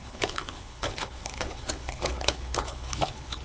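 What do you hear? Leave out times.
Small paper clicks and ticks as die-cut scraps are pushed out of a sheet of card stock by fingers, scattered irregularly, over a steady low hum.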